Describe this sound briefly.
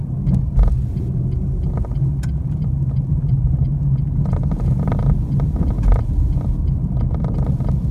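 Car interior road and engine noise picked up by a dashcam while driving at low speed: a steady low rumble, with faint regular ticks over it.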